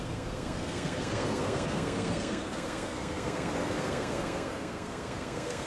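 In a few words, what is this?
ambient noise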